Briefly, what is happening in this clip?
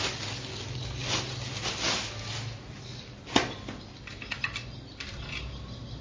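Monitor stand parts being handled and fitted to the back of a Samsung S24R350FHE monitor: scattered clicks, knocks and rustling.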